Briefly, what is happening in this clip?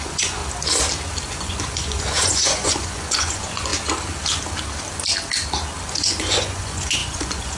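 Close-miked chewing and slurping of wontons in chili-oil broth: many sharp, wet mouth clicks and smacks.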